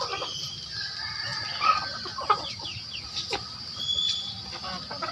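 A flock of Indonesian native chickens (ayam kampung) clucking as they feed, with short scattered calls and a couple of louder ones about one and a half seconds in.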